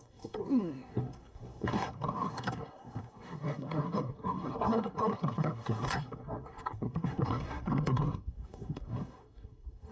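Irregular knocks, thunks and clatter of fishing gear being handled and stowed in a plastic kayak, with a busier run of rummaging and rustling through the middle.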